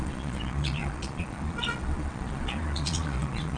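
Small birds chirping now and then, short high calls scattered over a steady low background hum.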